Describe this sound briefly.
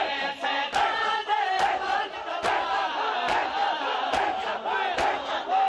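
A crowd of men chanting a noha in unison with matam.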